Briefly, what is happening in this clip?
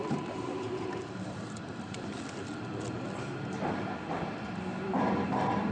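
JR Kyushu 305 series electric train heard from on board.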